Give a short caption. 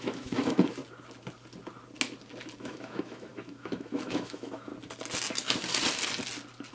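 Loose plastic shrink-wrap crinkling while a cardboard board-game box is handled and turned over.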